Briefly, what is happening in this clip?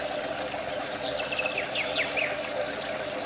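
Steady trickling water with a bird calling over it.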